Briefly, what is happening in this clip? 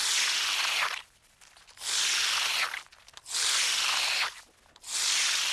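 Ice auger blades cutting into lake ice.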